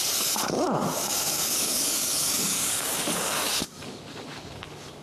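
Pneumatic wrench running on a rusty nut on an old starter motor's end cap, its exhaust air hissing steadily until it cuts off suddenly about four seconds in.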